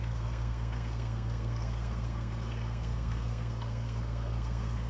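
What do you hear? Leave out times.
Water from the Cascade 1000 canister filter's outflow pouring steadily back into the pond, over a steady low hum.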